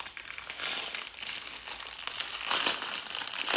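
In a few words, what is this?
plastic bag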